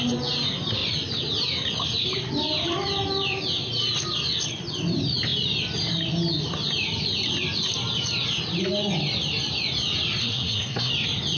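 Village chickens clucking in short low calls now and then, over constant high, quick chirping.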